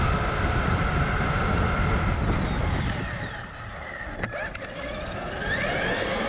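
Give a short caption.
Traxxas Summit RC monster truck's electric motor and gearbox whining.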